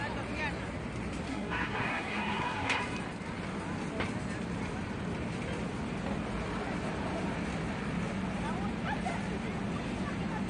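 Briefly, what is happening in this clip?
Busy city street ambience: steady crowd chatter and traffic noise.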